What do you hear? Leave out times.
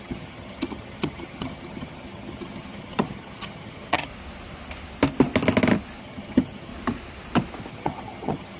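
Screwdriver and hard plastic body panels of a children's ride-on electric car being handled and fitted: irregular clicks and knocks of plastic and metal.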